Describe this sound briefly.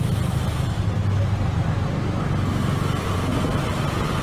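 Steady low rumble of road traffic passing nearby.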